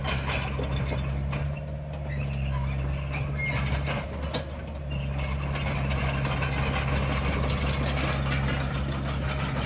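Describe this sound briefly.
Takeuchi TB175C midi excavator travelling on its steel tracks: the diesel engine runs steadily under the clatter of the track chains, with a few sharp clanks and brief squeaks.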